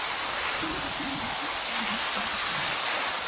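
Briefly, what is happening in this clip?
Steady sliding hiss of a board or skis gliding over granular spring snow, with wind rumbling on the microphone.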